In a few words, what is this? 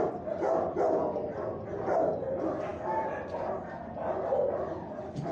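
dog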